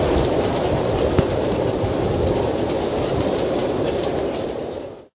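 Force 10 storm wind blowing hard and buffeting the microphone: a loud, dense, steady rush with heavy low rumble. It fades out near the end.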